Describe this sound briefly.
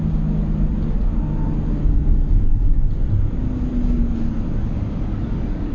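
Electric drive whine of a Solaris Urbino 9 LE electric battery bus, heard inside the cabin over road and tyre rumble.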